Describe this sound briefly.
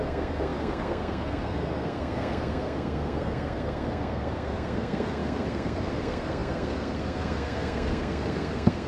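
Ocean surf washing steadily on a beach, with wind on the microphone.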